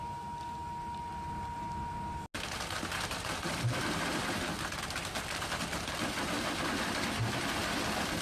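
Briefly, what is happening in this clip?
Concrete pump truck running while it pumps concrete through the boom hose.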